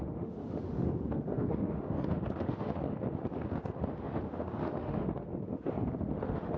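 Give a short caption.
Wind buffeting the microphone: a loud, gusting rumble that rises and falls throughout.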